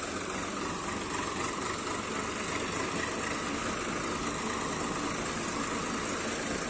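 Swaraj 855 tractor's three-cylinder diesel engine running steadily while the tractor drives along.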